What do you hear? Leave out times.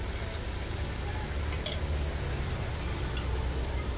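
Spinach and tomato masala cooking in a pan, a steady sizzle over a low rumble.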